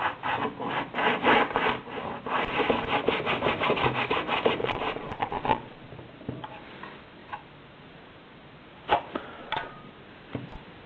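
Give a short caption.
Fine-toothed razor saw cutting through the plastic body of a Polaroid pack-film camera in quick back-and-forth strokes. It comes in two long spells, with a quieter stretch of a few scattered strokes and knocks between them.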